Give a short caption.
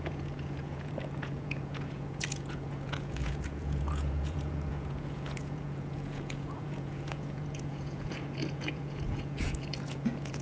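Close-miked biting and chewing of charcoal-dough pizza crust, with scattered crunches and wet mouth clicks over a steady low hum.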